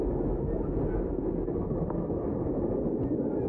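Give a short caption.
Onboard running sound of a Tokyu 9020-series electric commuter train with a Mitsubishi VVVF inverter drive, under way: a steady rumble of wheels on rail and traction motors.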